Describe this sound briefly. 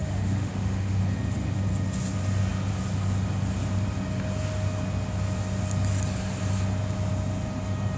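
Steady low mechanical hum, like a motor running, with a few faint clicks over it.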